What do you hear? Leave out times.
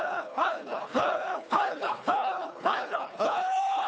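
A crowd of men chanting loudly in unison, a short religious phrase repeated over and over in a steady rhythm.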